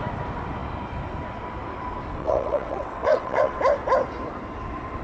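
A run of about five short animal calls in quick succession, about halfway through, over a faint steady hum.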